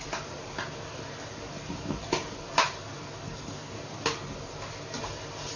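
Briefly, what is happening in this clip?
A cooking utensil knocking and scraping against a pot while stirring sliced onion frying in oil.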